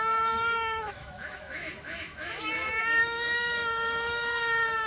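Domestic cat giving two long, drawn-out, steady-pitched meows: the first ends about a second in, and a longer one starts about halfway through.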